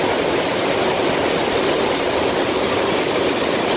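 Steady rushing noise of the flooded Palar river's water.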